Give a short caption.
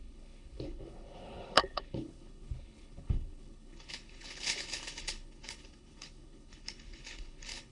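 GAN 11 M Pro magnetic 3x3 speedcube being turned very fast.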